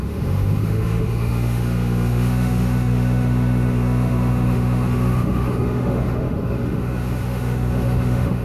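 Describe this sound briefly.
Honda Vision NSC50 scooter's 50 cc four-stroke single accelerating under load through its CVT, fitted with a Polini Hi-Speed variator; the engine note comes in high and climbs slowly.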